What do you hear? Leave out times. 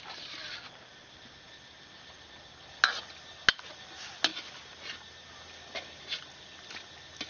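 Wood fire in a small stove crackling under a wok of simmering pork lung and offal: sharp, irregular pops over a steady hiss.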